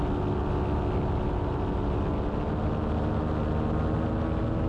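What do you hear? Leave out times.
Paramotor engine and propeller running in flight.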